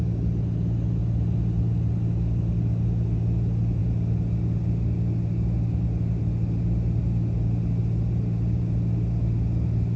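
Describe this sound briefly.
Aircraft engine running steadily with a constant low drone, heard from inside the cabin.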